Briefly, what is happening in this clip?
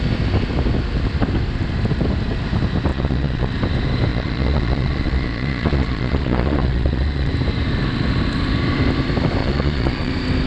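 KTM 790 Adventure R's parallel-twin engine running while riding, under heavy wind noise on the microphone; the engine pitch rises and falls with the throttle.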